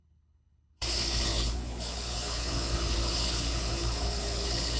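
About a second of near silence, then a bench grinder's spinning wire wheel cuts in abruptly and runs steadily, a low motor hum under the scratchy brushing of a steel knife blank held against the wheel.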